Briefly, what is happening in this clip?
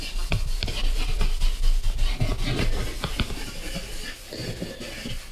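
A leather scrubbing brush rubbing foaming cleaner into a leather car seat, a quick, irregular scratchy scrubbing under light pressure.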